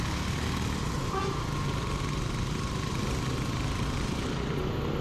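Motorcycle engine running steadily while riding on a wet road, under a constant rush of wind and tyre noise.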